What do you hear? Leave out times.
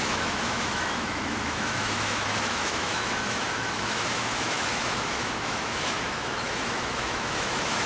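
Strong gusting wind with a loose blue plastic tarp flapping and snapping at a roof edge.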